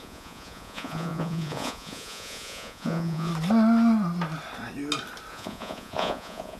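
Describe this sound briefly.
Metal bar clamps being handled and fitted to a glued-up wooden bass body: repeated metallic clinks and clanks of the steel bars and jaws.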